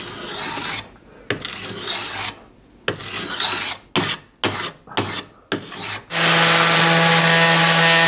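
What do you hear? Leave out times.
A hand rasp scraping across a walnut board in separate strokes, which get shorter and quicker before stopping.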